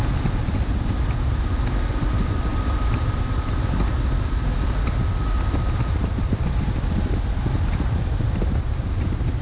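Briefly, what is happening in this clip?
BMW R1150GS boxer twin running while riding, under heavy wind buffeting on the microphone.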